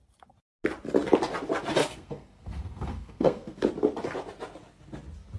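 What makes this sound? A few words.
dog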